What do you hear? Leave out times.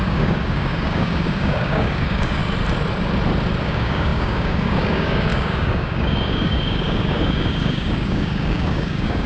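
Riding sound from a Suzuki Access 125 scooter's single-cylinder four-stroke engine cruising steadily, mixed with wind rush on the handlebar-mounted camera and the noise of surrounding road traffic.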